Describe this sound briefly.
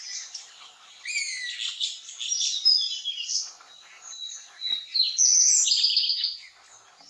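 Puff-throated babblers singing.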